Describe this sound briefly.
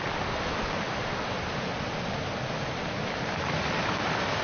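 Wind buffeting the microphone with a steady low rumble over small waves lapping at the shore.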